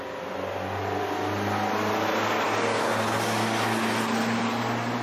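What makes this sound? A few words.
car engine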